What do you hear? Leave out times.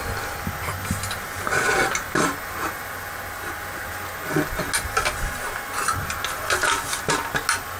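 Scattered knocks and clinks of an aluminium drive assembly being handled and turned over on a wooden board.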